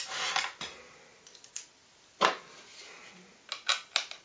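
Small plastic parts being handled: a plastic battery box is picked up and worked at, giving scattered clicks and taps, with one sharp click about halfway through and a quick run of clicks near the end.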